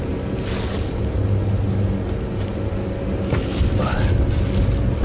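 A steady low hum, with a few light knocks in the second half as a car engine's cylinder head is handled and turned over, the strongest knock near the end.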